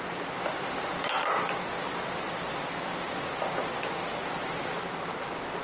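A small square being set against a maple board's end while dovetail lines are marked, with a cluster of sharp clicks about a second in and a few light ticks later, over a steady hiss.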